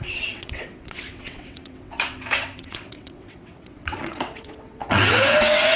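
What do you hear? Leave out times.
Scattered small clicks and taps of handling.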